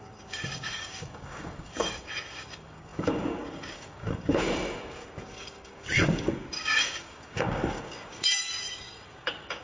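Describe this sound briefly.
Impact wrench working the bud nuts on a truck's dual rear wheel.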